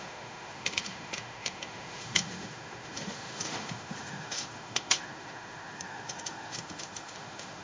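Screwdriver clicking and scraping on the brass hot-wire terminal screw of a USB wall receptacle as the wire is fastened under it: a scatter of faint, sharp clicks, the loudest about two and a half and five seconds in.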